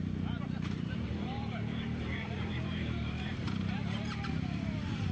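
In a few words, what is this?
vehicle engine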